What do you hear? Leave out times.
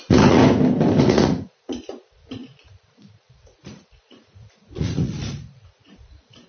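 Parts of an 18-inch Asahi convertible industrial stand fan being handled and fitted together: the plastic base and metal pole knock, clatter and scrape in irregular bursts with short quiet gaps between.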